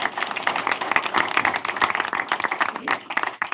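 A roomful of people applauding, many hand claps at once, dying down near the end.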